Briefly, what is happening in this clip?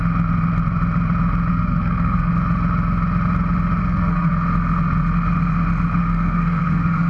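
Motorcycle cruising at a steady speed, heard from a camera mounted on the bike: the engine runs at an even pitch.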